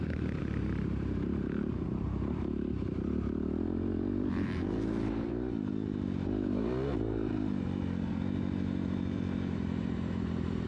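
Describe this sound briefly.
Four-stroke Honda CRF motocross bike engine under hard riding, heard close from the bike itself, its pitch climbing and dropping again and again as the throttle is opened and chopped through the corners and gear changes.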